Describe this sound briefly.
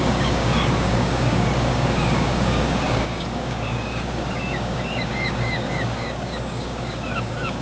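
Many birds calling in quick, short chirps, some in rapid runs, over a steady low hum.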